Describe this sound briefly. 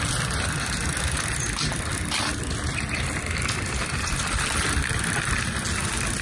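Small plastic toy vehicles pushed by hand along a wet surface, their wheels rolling and splashing through water, in several long swells of hissing noise.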